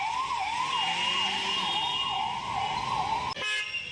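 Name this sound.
siren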